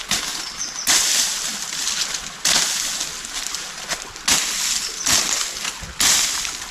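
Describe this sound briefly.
A blade chopping into wood.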